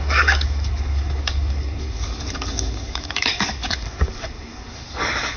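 A trading card being handled in a hard plastic card holder: light plastic clicks and taps, the two sharpest about three and a half seconds in, and a short rustle near the end. A low hum stops about two seconds in.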